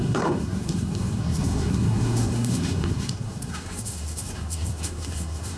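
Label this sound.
scrub brush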